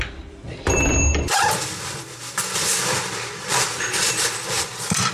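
A handful of knocks and clunks, the loudest about a second in, with a short high beep at the same moment.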